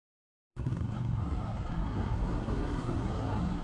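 Dead silence, then after about three-quarters of a second a sudden cut in to the steady low running of a 2020 Yamaha NMAX scooter's single-cylinder engine, fitted with a Speedtuner CVT set, in street traffic.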